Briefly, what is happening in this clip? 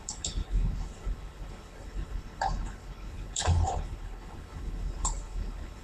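Computer mouse buttons clicking now and then, about ten short, sharp clicks spaced irregularly, over a faint low hum.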